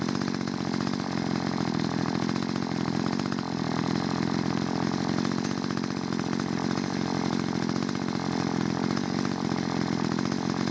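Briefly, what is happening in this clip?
A two-stroke chainsaw engine is pull-started, catches at once and runs steadily.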